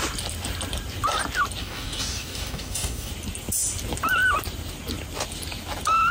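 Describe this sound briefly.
A kitten mewing faintly.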